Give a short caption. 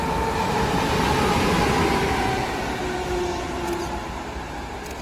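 Siemens Vectron electric locomotive running light, with no wagons, approaching and passing.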